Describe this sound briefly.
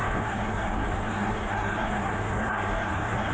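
Beko front-loading washing machine running with a steady low hum.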